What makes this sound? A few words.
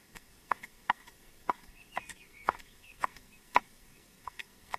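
frying egg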